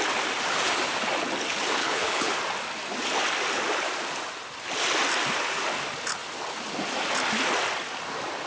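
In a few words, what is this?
waves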